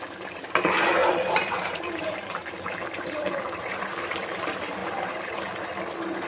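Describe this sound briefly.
Rice and water boiling hard in a metal pot, a steady bubbling, as the water boils down. A metal spoon stirs and scrapes the pot now and then, in several short louder strokes.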